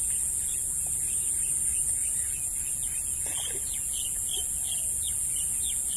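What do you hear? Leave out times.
Steady high-pitched chorus of insects with birds chirping now and then.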